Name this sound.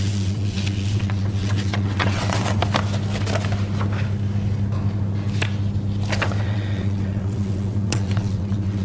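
room tone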